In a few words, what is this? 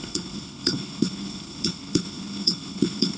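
stylus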